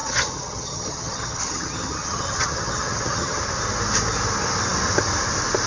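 Steady high-pitched chirring of insects with a low background hum, and a few faint clicks.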